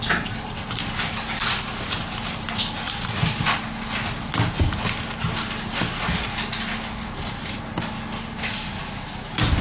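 Scattered small clicks and taps of hand tools against a smartphone's internal parts during disassembly, with two sharper knocks about four and a half and nine and a half seconds in, over a faint steady hum.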